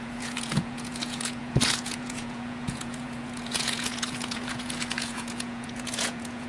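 Baseball cards being handled and shuffled by hand: irregular rustling and scraping of card stock with a few sharp clicks and taps, the loudest about two seconds in. A steady low hum runs underneath.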